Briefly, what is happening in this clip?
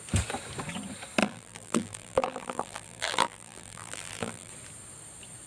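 Scattered knocks, clicks and rustles of a PVC eel trap being carried and handled, over a steady high insect drone.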